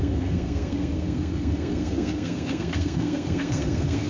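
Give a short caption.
Interior of a 71-623-02 low-floor tram standing at a stop with its doors open: a steady low rumble and hum from the car's equipment.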